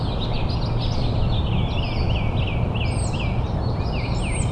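Outdoor chorus of many overlapping short, high chirping calls, several a second, over a low steady hum.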